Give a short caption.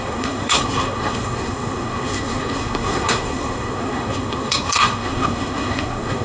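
About half a dozen sharp clicks at irregular intervals, from a hand tool tightening the bolts of a wooden table.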